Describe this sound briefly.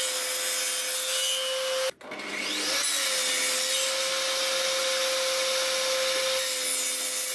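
Benchtop table saw running with a steady blade whine while cutting small pine pieces, the hiss of the cut rising and falling with each pass.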